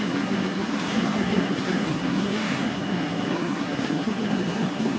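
Steady low rumbling background noise with a thin, faint high tone running through it; no distinct knocks or pours stand out.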